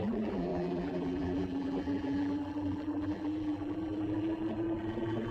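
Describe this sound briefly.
Honda 49cc two-stroke single-cylinder motorcycle engine running under steady throttle.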